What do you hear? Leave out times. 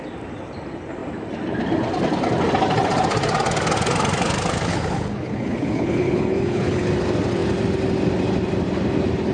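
Diesel train at a station platform.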